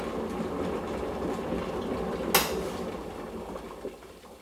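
Electric kettle boiling water, a steady rushing bubble; about two and a half seconds in its switch clicks off as the water reaches the boil, and the boiling noise then dies away.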